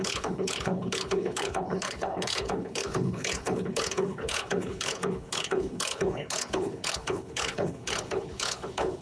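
Hand socket ratchet clicking in quick, uneven strokes as a nut on a car's front suspension is worked loose.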